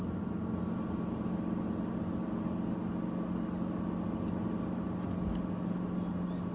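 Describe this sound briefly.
Car engine and tyre noise heard from inside the cabin while driving: a steady hum whose pitch shifts a few times as the speed changes.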